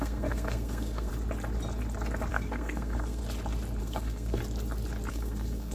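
Large stainless pot of pork sinigang soup boiling, with many small bubbles popping, as a ladle stirs the cabbage in; one sharper tap about four and a half seconds in. A steady low hum lies beneath.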